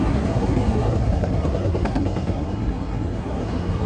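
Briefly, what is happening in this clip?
Freight train of enclosed autorack cars rolling steadily past: the continuous rumble and clatter of steel wheels on the rails, with a steady low hum underneath that swells and fades a little as the cars go by.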